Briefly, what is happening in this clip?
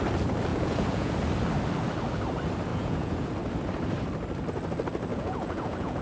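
Helicopter hovering close overhead: a loud, dense rotor and engine noise with a rapid, even rotor beat.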